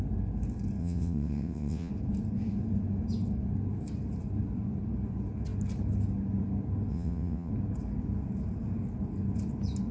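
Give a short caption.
A steady low hum.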